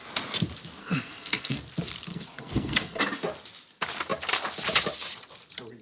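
Knocks, bumps and rustling as people get up from a table and handle papers and microphones, mixed with a few brief low voices; it all cuts off abruptly at the end.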